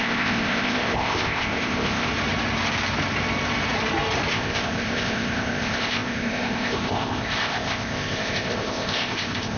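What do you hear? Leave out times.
Concrete mixer pump running: a steady machine hum with a pitched tone that fades in and out, over constant rattling and knocking from concrete and aggregate churning in the turning mixing drum.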